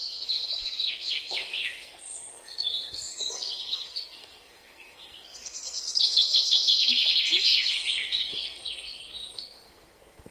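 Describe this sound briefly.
Songbirds singing: four phrases of fast, high trilling notes with short pauses between them.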